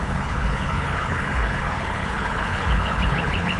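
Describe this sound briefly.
Light road traffic: a low engine hum and tyre noise.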